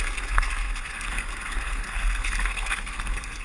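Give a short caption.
Mountain bike descending a rocky, loose dirt trail, heard from a helmet-mounted GoPro: a steady rush of wind on the camera with a low rumble, and tyres crunching and rattling over gravel and stones, with many small knocks from the bike.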